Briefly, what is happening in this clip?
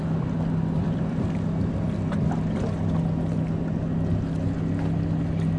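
Tour boat's engine running with a steady low drone under water and wind noise, slowly growing louder.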